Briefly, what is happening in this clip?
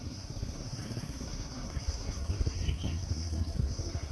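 A steady, finely pulsing high-pitched insect chorus, with small birds chirping now and then.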